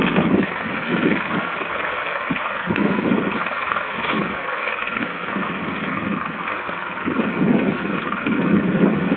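Farm tractor engine running, its sound swelling and fading every few seconds.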